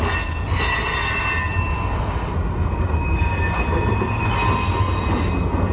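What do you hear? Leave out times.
Freight train's loaded flatcars rolling past close by: a steady low rumble of wheels on rail.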